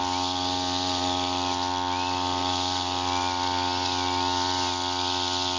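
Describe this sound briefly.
Backpack brush cutter's 32 cc two-stroke Tabata engine running at a steady high speed, spinning an eight-line nylon trimmer head through tall grass.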